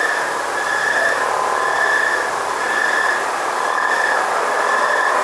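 Night insects calling in a steady chorus: a high-pitched pulse repeating about once a second, with fainter lower calls now and then over a faint hiss.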